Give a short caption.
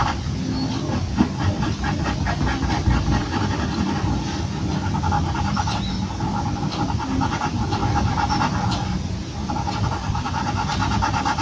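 Graphite pencil shading on paper: rapid back-and-forth scratching strokes that pause briefly a few times, over a steady low rumble.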